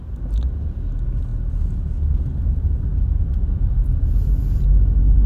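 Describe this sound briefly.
Low road and engine rumble heard from inside a car as it pulls away and drives slowly along a street.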